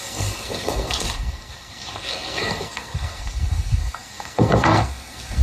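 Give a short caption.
Chopped vegetables being scraped off a plastic cutting board into a stainless steel pot of oil, with scattered light scrapes, soft drops and knocks.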